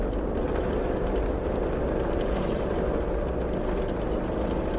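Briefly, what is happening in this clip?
A Jeep's engine running steadily as it drives up a steep unpaved mountain road, with a low drone and the rumble of tyres on the dirt surface.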